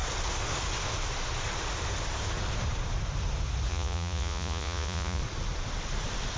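Surf breaking and washing up the beach, with wind buffeting the microphone in a steady low rumble; it cuts off suddenly near the end.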